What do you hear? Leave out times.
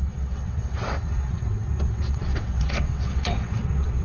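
Scattered sharp clicks and knocks.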